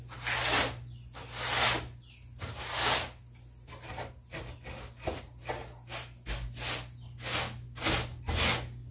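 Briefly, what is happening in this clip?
Bristle broom sweeping a tiled floor.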